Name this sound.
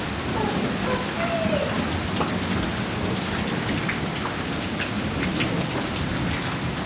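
rain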